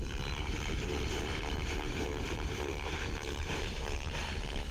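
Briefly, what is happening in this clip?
Align T-Rex 550E electric RC helicopter in flight, its motor and rotor whine shifting up and down in pitch as it manoeuvres, over a heavy low rumble.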